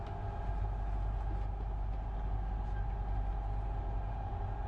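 Sailboat's 85-horsepower inboard diesel engine running steadily under way, a continuous low drone.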